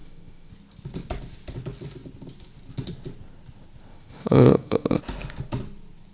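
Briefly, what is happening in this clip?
Typing on a computer keyboard: irregular runs of key clicks.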